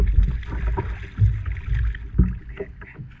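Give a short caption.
Wind rumbling on the microphone, with irregular knocks and clunks of gear against a fishing kayak as the long-handled landing net is lifted and swung.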